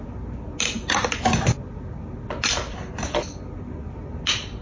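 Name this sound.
plastic straw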